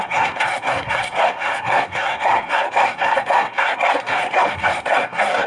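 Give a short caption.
Hand hacksaw cutting through a metal tube held in a vise.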